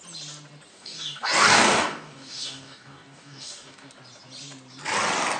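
Australian Cattle Dog puppies play-wrestling, with two loud, short, noisy bursts of breath or voice, about one and a half seconds in and near the end. Faint high chirps come between them.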